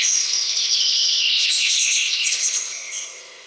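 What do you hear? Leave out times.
Songbirds singing.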